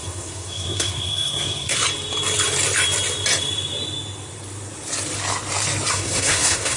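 A metal spatula stirring and scraping spice paste frying in oil in a metal kadhai. There are a few sharp taps against the pan in the first half, then continuous scraping over the last few seconds, with a steady low hum underneath.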